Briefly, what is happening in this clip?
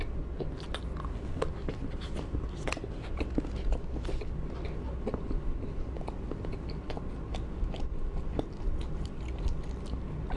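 Close-up mouth sounds of eating soft cream cake: wet chewing and lip smacks, with many small irregular clicks throughout.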